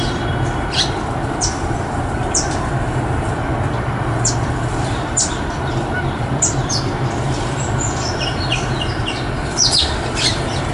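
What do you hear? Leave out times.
Scattered thin, high chirps of small birds.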